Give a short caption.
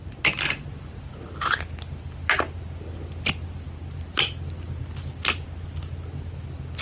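Scattered clicks and short crinkly crackles from a plastic globe-shaped container of green glitter slime being handled and turned in the hands.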